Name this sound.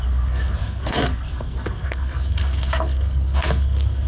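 impacts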